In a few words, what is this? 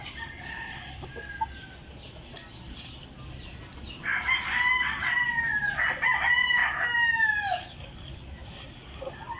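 rooster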